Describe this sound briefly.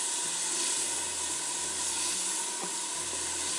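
Chopped onion, ginger-garlic paste and sliced tomatoes frying in oil in a large pot, with a steady sizzle, and a wooden spoon now and then tapping the pot as it is stirred.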